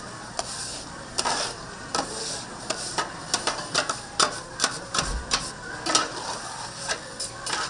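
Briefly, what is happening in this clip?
Tteokgalbi (Korean grilled short-rib meat patties) sizzling as they cook.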